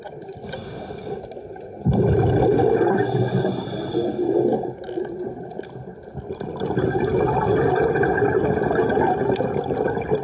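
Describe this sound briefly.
Scuba diver's slow breathing underwater.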